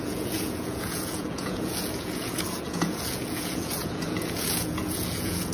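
A hand kneading a soft ground mutton-keema and lentil shami kabab mixture with chopped onions and green chillies in a steel bowl: faint, soft squishing over a steady hiss. A faint low hum comes in about two and a half seconds in.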